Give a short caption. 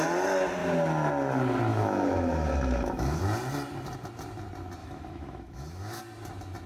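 BMW 428i coupe's turbocharged four-cylinder engine revved again and again through an Armytrix valved exhaust, each blip rising and falling in pitch.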